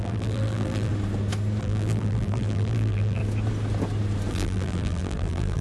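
A 4x4's engine running with a steady low drone, heard from inside the cab as it drives slowly along a rough forest track, with occasional sharp clicks and knocks over it.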